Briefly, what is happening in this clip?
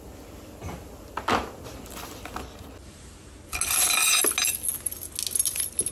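A bunch of keys jangling as it is picked up from a tray.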